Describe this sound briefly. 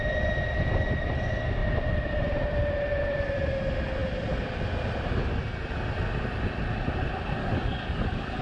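Ather 450X electric scooter's motor whining as it rides at around 50 km/h.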